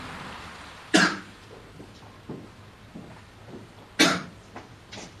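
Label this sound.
cough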